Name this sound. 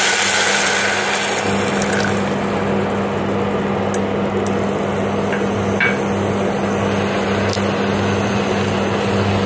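cooking pot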